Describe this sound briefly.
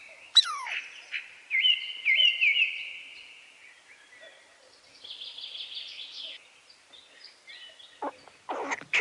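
Birds calling.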